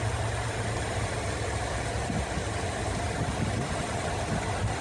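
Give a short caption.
Steady rush of water spilling down small rock cascades into a pond, over a low steady rumble.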